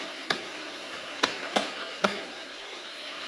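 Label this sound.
hand tools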